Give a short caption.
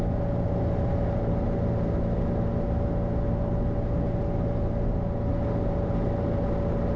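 Steady road and tyre noise inside a car cruising at highway speed, with a constant low engine and drivetrain hum.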